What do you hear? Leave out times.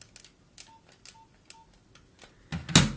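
Nokia 3310 keypad beeping.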